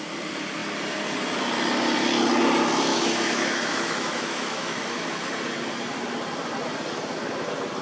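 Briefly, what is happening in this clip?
Engine noise of something passing by.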